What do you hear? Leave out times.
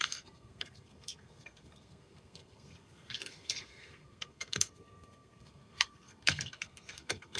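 Irregular small clicks, taps and brief rattles of a screwdriver and plastic parts as a car stereo's front panel is taken apart, with a few denser bursts of rattling along the way. A faint steady high tone runs underneath.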